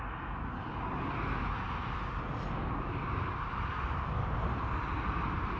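Steady outdoor background noise: a low, unsteady rumble under a hiss, a little louder from about a second in.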